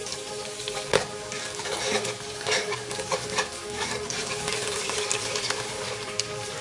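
Palm sugar with garlic and spices sizzling and bubbling as it caramelizes in a metal pot, stirred with a metal ladle that scrapes and clicks against the pot, with one sharper knock about a second in.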